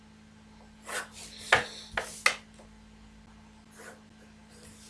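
Pencil scratching on drawing paper and a plastic set square being slid and set down against a wooden ruler: a few short scratches with two sharp clicks about two seconds in, and quiet between.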